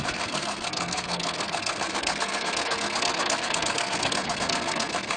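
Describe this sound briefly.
Vintage West German Frister & Rossmann sewing machine stitching through fabric, with a fast, even ticking of the needle mechanism.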